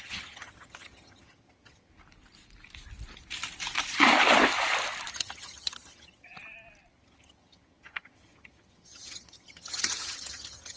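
A cast net lands on pond water with one loud splash about four seconds in. A short, high call sounds a couple of seconds later, and near the end there is rustling as the wet net is hauled back in.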